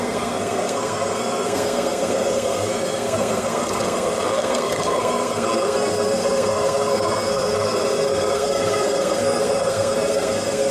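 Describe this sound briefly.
Steady mechanical hum with a low rhythmic pulse, and a few faint clicks now and then.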